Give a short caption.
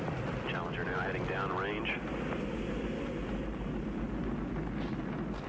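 Space Shuttle launch noise: a steady, loud rumble from the boosters and main engines.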